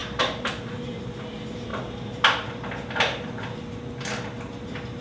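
Socket wrench on a 9/16 socket tightening the bed-rail bolts: about six short ratcheting bursts, three close together at the start and three more spread over the next few seconds, snugging the bolts up without overtightening.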